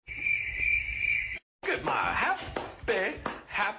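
A steady high-pitched tone lasting just over a second, then a person talking.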